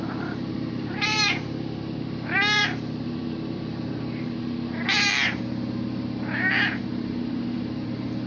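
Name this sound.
cat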